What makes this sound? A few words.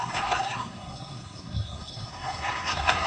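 animal chorus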